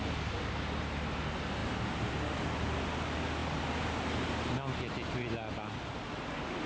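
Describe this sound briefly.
Steady hiss of traffic on a wet street.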